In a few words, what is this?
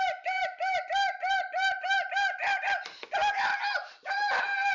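child's voice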